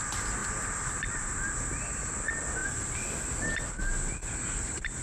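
Steady high insect drone with short bird chirps. Over it, a faint click with a short tone about every 1.3 s: a radio-tracking receiver picking up the pulses of a brown lemur's collar transmitter.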